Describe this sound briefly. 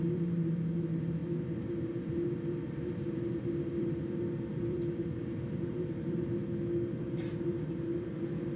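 Boeing 787 cabin noise while taxiing: a steady drone from the idling jet engines with a constant hum, heard from inside the cabin, and a few faint clicks.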